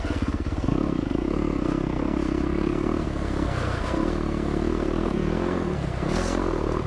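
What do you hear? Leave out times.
Yamaha YZ250F dirt bike's four-stroke single-cylinder engine revving up and down again and again as it is ridden along a rough, rooty trail, heard from a mic inside the rider's helmet.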